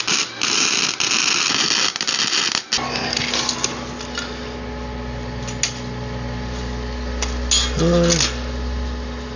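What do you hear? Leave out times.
Weldclass MST175 MIG welder tack-welding steel square tubing.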